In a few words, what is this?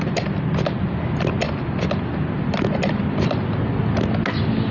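handling noise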